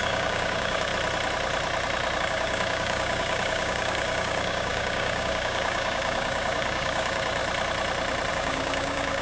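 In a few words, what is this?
excavator engine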